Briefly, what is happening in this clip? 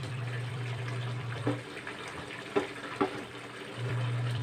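Coconut-milk sauce with jackfruit simmering and bubbling in a wide aluminium pan as a wooden spatula stirs it, with scattered short pops.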